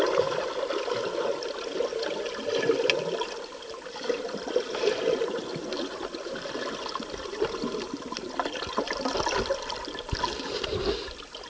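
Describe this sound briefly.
Scuba diver's breathing through a regulator, with exhaled bubbles gurgling and rushing, heard underwater.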